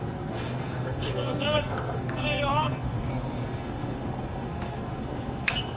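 Ballfield sounds: a few short calls and chatter from players and spectators over a steady low hum, then a sharp pop near the end as the pitch smacks into the catcher's mitt.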